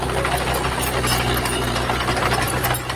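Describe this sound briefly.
Komatsu bulldozer's diesel engine running steadily under load.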